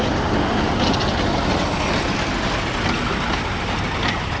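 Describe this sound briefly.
Narrow-gauge diesel locomotive running steadily as it hauls a passenger carriage past, with a low engine rumble.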